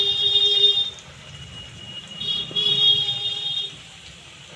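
A loud pitched tone, a low note with a shrill high one over it, sounds twice: about two seconds, then after a gap about a second and a half. Underneath is the faint sizzle of potato pieces deep-frying in oil in a kadai.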